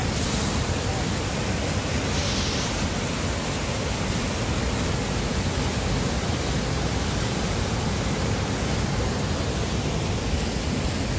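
Waterfall pouring down a narrow rock gorge, a steady rush of falling water.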